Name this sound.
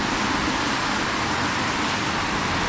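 wind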